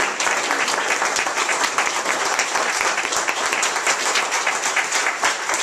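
Small audience applauding with steady, dense clapping that stops abruptly at the end.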